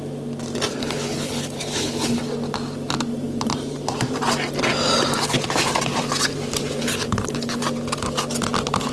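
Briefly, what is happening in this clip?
A glued leather knife sheath being folded and pressed together by hand.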